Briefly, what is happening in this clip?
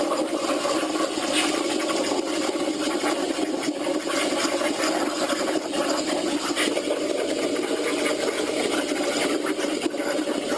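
CNC plasma torch cutting through 3/8-inch hot-rolled steel plate: a steady, loud hissing arc with a buzzy hum under it, unbroken as the torch travels along the cut.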